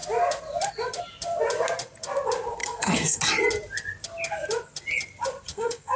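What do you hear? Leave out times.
Light clicks and taps of plastic bottle caps being handled and fitted onto a flexible plastic branch, under faint background voices.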